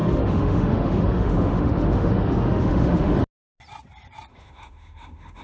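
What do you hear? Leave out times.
Steady rumble of road and wind noise inside a moving car.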